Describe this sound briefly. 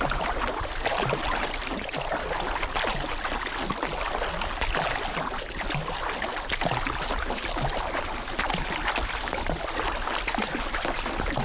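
Goat River's water running and splashing steadily, a dense rush full of small splashes.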